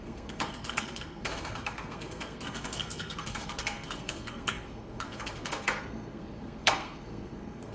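Typing on a computer keyboard: a quick run of key clicks for about five seconds, then one louder single click about six and a half seconds in.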